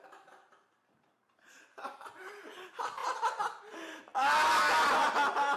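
Men laughing. It starts about one and a half seconds in and becomes loud, hard laughter for a couple of seconds past the middle.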